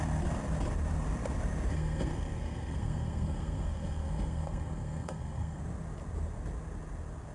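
Chiltern Railways Class 165 diesel multiple unit pulling away, its underfloor diesel engines making a steady low drone that fades as the train moves off. There are a few sharp clicks, the loudest about five seconds in.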